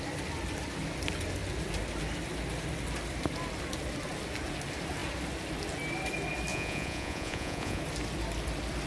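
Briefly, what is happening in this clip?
Steady rain falling on a city street, with scattered drops ticking close by.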